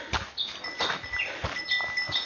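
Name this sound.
footsteps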